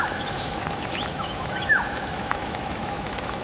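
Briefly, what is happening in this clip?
Birds calling in the bush.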